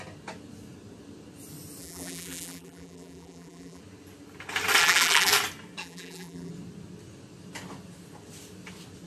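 A hydraulic floor jack being let down under a car, with a loud rushing hiss lasting about a second, about four and a half seconds in, as the car settles onto its lowered coilover suspension. A steady low mechanical hum runs underneath.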